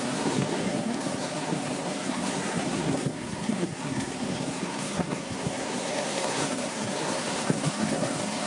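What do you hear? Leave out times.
John Deere 4730 self-propelled sprayer's diesel engine running steadily under load as it drives through tall corn, a constant drone with a steady hum.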